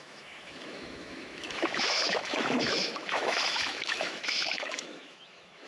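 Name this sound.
fish splashing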